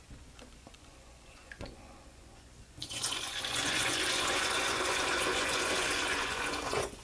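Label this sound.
liquid pouring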